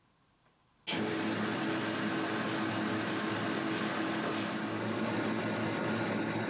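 Boxford lathe starting abruptly about a second in, then running steadily: a motor hum with the spindle turning the chuck.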